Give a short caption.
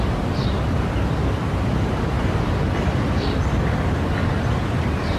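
Outdoor city ambience: a steady low rumble with birds chirping in short, scattered calls throughout.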